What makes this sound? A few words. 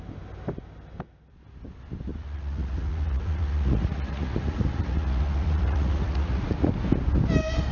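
diesel locomotive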